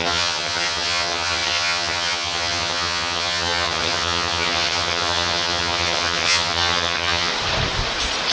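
Shallow river water running steadily over stones through a narrow rock canyon, with a few soft low thumps in the last few seconds.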